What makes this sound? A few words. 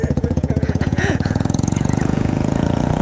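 motorcycle engine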